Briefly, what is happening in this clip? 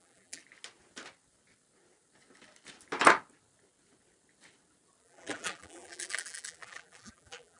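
Scattered small clicks and taps of hand tools and copper wire being handled on a switch-board panel.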